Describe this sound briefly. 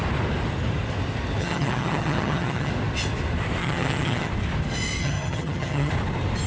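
Union Pacific double-stack container train rolling past close by: a steady low rumble of steel wheels on rail with a few sharp knocks.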